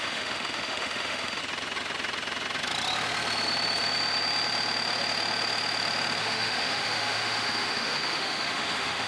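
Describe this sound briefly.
Farm tractor's diesel engine running steadily.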